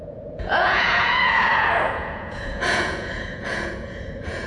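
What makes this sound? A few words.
scream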